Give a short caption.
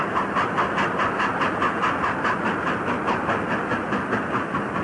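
Steam freight train, hauled by a 2-10-4 'Texas type' locomotive, running past with a steady fast rhythmic beat from the engine and wagons.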